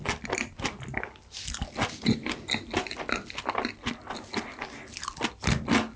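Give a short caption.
Close-miked eating sounds: crisp crunching bites and chewing of a cookie-topped waffle snack, with mouthfuls of ice cream cake in between.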